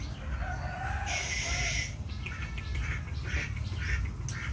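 Background fowl and bird calls: a short gliding call about half a second in, a brief high squawk, then a run of short chirps, over a steady low rumble.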